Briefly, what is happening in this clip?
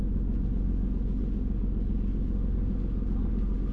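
The fishing vessel's engine runs with a steady low drone, with a fainter wash of water over it.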